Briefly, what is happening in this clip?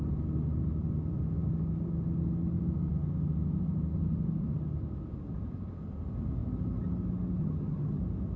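Engine of a moving motor vehicle heard from on board, a steady running note with a low rumble.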